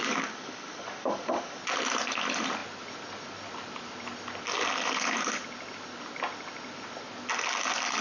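A person breathing out through pursed lips while holding a sip of gin in the mouth: four long breaths a couple of seconds apart. Two sharp clicks come about a second in.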